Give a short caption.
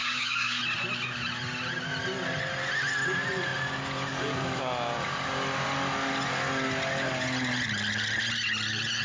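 Holden VS Calais engine held at high revs during a burnout, with the rear tyres spinning and squealing against the pavement.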